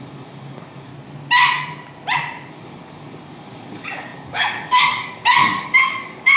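A dog barking: two barks, a pause of about two seconds, then a quicker run of six barks.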